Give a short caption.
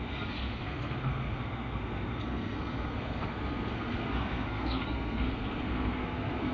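Rhaetian Railway train headed by an electric locomotive approaching through the station, a steady rumble that slowly grows louder as it draws nearer.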